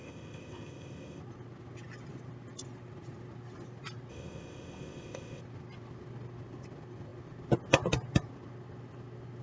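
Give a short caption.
An egg knocked against the rim of a glass measuring cup to crack it.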